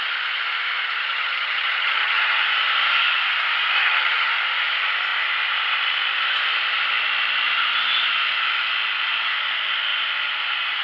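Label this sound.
motorcycle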